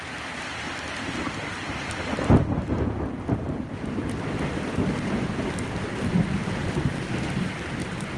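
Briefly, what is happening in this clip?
Steady rain falling as an even hiss.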